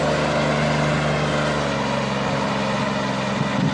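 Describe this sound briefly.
Engine of a self-propelled boom sprayer running steadily as the machine drives along spraying.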